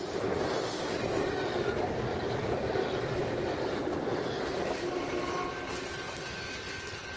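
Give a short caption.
Double-stack intermodal freight train rolling past close by with a steady rumble and wheel clatter.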